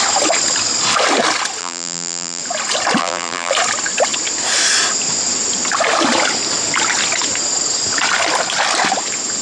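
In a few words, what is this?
water splashing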